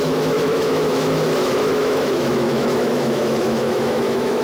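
IMCA stock cars' V8 engines running at speed together, a steady, even drone of several engines at once.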